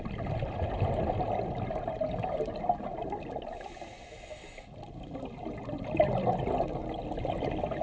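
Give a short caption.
Scuba diver breathing through a regulator underwater.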